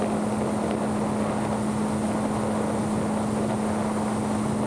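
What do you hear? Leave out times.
Yamaha jet ski engine running at a steady cruising speed over a broad rush of wind.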